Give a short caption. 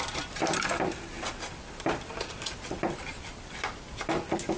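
Irregular small clicks, taps and light rattles of hands handling the wires and plastic parts inside the open housing of a filmstrip viewer.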